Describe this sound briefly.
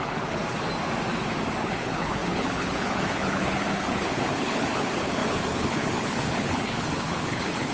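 Heavy road traffic with trucks passing close by.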